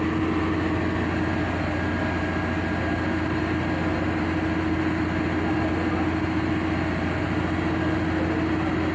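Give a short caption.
Refuse collection truck's engine idling steadily with a constant hum.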